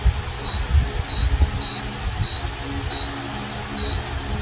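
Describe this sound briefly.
Comfort Zone CZ16WR wall-mounted fan giving a short, high beep each time a remote-control button is pressed.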